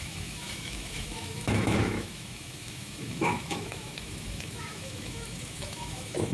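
Sliced onions and green chillies sizzling in oil in a non-stick pan on a medium flame, with a few scraping strokes of a steel spatula stirring them, the loudest just under two seconds in.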